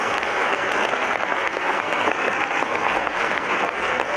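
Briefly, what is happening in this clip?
Audience applauding steadily, the dense clapping of a full hall.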